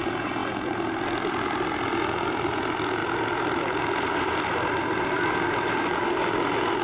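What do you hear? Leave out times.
Scale model Bell AH-1 Cobra helicopter with a small gas-turbine engine in flight: a steady turbine whine with main-rotor noise.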